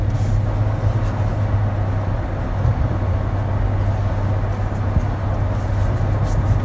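Car heard from inside the cabin as it runs along: engine and road noise as a steady low hum.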